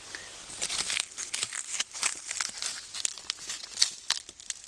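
Dense, irregular crinkling and rustling as a dried, plastic-wrapped banana stem is handled close to the microphone, starting about a second in.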